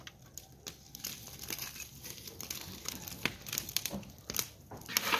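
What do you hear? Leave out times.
Dry red cedar wood chips rustling as handfuls are scooped from a plastic bucket and tossed onto a wood fire, with sharp crackles throughout.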